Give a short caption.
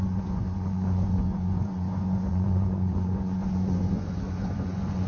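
Outboard motor on a small flats skiff running at a steady speed, a constant low hum, with wind buffeting the microphone.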